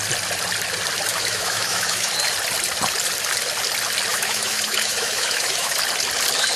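Fountain water running and splashing steadily into its stone basin, with a single light tap about two and a half seconds in.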